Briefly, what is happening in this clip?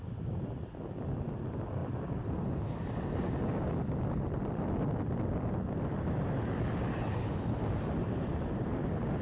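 Wind buffeting the microphone, with the tyre noise of several vehicles on the bridge swelling and fading as they pass.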